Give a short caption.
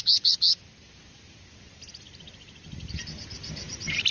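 Flamboyan songbird singing in short bursts of fast, repeated high notes, about five bursts, with single sharp chirps scattered between them.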